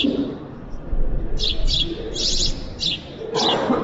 Noisy sparrows discuss on a square called Voie de l'Utopie.